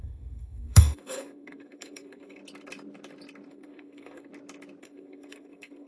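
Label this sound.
screwdriver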